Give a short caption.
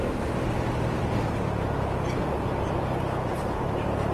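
Motorcycle engine running steadily while being ridden on a road, under heavy wind rush on the helmet-mounted microphone.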